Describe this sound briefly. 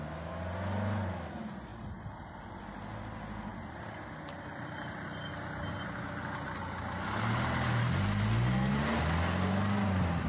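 Mercedes-Benz W123 200D's four-cylinder diesel engine accelerating as the car pulls away and drives past.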